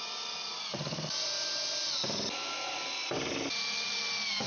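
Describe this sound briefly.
Cordless drill-driver driving small screws into the metal drawer runners. The motor whirs, its pitch dropping now and then.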